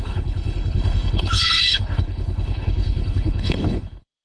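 Baby deer bleating twice, short high-pitched calls that fall in pitch at the end, over a low steady engine-like drone; everything cuts off near the end.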